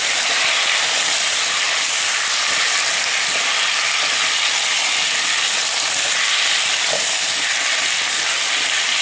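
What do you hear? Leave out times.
Diced potatoes sizzling in hot oil with onion and tomato paste in a metal pot while being stirred with a spoon: a steady frying hiss.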